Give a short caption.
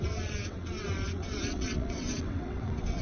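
Electric nail drill whirring against an acrylic nail in a series of short passes, its whine dipping in pitch and recovering as the bit bites into the nail and lifts off.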